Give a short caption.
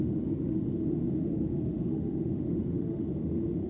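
Steady low roar inside the cabin of a Boeing 737-800 climbing out after takeoff: the CFM56-7B jet engines and rushing air, with no change in level.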